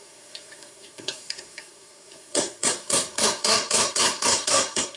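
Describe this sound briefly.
Hammer tapping a steel pin punch to drive a rivet out of a Saiga rifle's stamped steel receiver.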